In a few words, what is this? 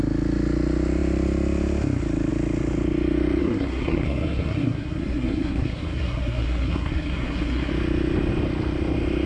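motorcycle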